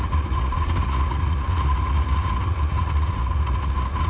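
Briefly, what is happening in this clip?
Tour jet boat's engine and water jet running steadily at cruising speed, a continuous low rumble with a steady whine over it.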